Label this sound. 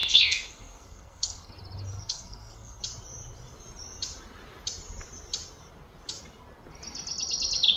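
bird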